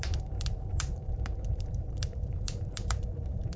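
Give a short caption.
Wood fire crackling in a wood stove, with irregular sharp pops and snaps, over a steady low rumble of blizzard wind.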